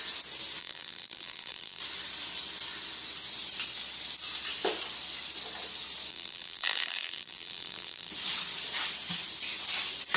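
Steel spoon scraping and stirring in a non-stick pan over a steady faint hiss, mixing spooned-in chili, fenugreek and mustard powders into fried gongura and spinach for pachadi. It begins with only scattered small clicks. A louder scrape comes about halfway through, and quick repeated scraping strokes follow toward the end.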